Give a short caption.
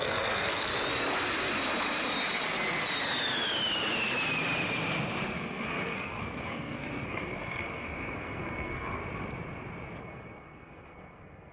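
A B-52 bomber's eight jet engines as it flies past.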